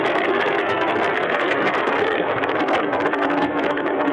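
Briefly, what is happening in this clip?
Automatic car wash heard from inside the car: a steady rush of water spray and cloth brushes sweeping over the windshield, with the wash machinery running.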